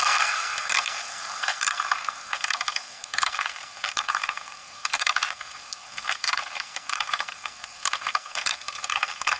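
Screws being hand-tightened with a Phillips screwdriver into a plastic kayak hatch ring: many small, irregular clicks and ticks of the screwdriver and screws, with a brief scrape at the very start.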